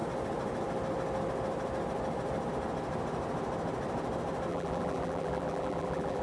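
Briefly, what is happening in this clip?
MLW-built CP 1550-class diesel-electric locomotive, an Alco 251 diesel engine, idling steadily while standing at the platform. A constant tone runs through the engine sound with no change in speed.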